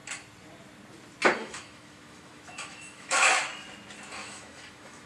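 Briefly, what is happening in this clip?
Clatter of construction work on metal scaffolding.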